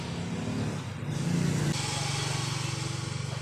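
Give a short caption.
A motor vehicle's engine running nearby, its low pitch shifting.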